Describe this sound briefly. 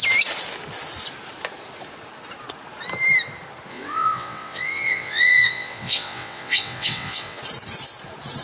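Animal calls: many short, high-pitched chirps and squeaks come in clusters with brief pauses between them. They are mixed with runs of arched calls that rise and fall in pitch, about two to five in a row.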